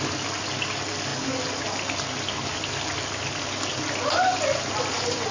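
Chicken karahi curry simmering gently in a pot on low heat, a soft steady bubbling and trickling. Metal tongs clink once against the pot about four seconds in.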